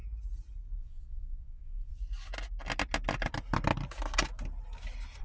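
A page of a large paper picture book being turned and handled, rustling and crackling for about three seconds starting a little after two seconds in, over a low steady rumble.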